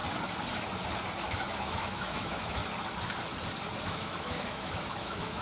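Steady rush and splash of water in the rocky stream beneath a large wooden mill water wheel.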